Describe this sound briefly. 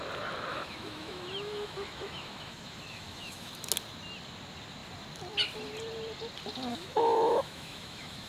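Free-range chickens clucking.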